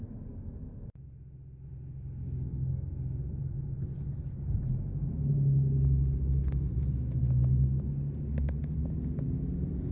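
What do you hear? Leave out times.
Low, steady engine and road rumble heard from inside a moving car.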